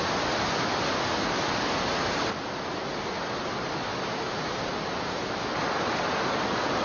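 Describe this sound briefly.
Large waterfall rushing.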